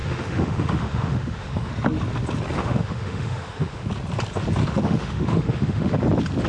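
Mountain bike rolling fast down a rough dirt and rock singletrack: tyre rumble with frequent short rattles and knocks from the bike over bumps, and wind buffeting the microphone.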